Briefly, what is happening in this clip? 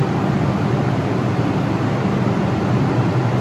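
New York City subway train running, with a steady loud rumble and rail noise.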